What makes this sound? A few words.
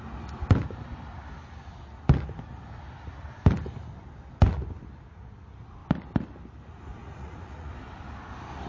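fireworks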